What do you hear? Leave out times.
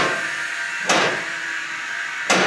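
Shop lift table being raised.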